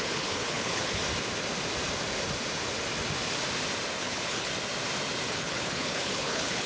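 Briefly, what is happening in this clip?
Waterfall on the Skógá river: a continuous rush of heavy water plunging over a rock lip into a canyon.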